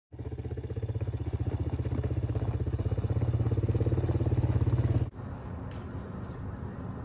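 ATV (four-wheeler) engine running close by, starting abruptly a little way in and growing louder, then cutting off suddenly; a quieter steady rumble follows.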